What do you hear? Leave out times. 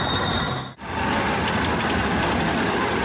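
Metalworking machinery running steadily, with a high thin metallic whine over the noise.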